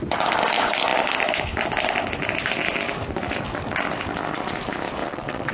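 A string of firecrackers going off in a rapid crackle of pops. It starts suddenly just after the opening and thins out over the following seconds.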